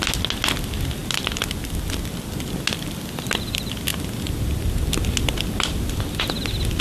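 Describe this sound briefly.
Open fire burning a wooden frame, crackling with sharp irregular pops of burning wood.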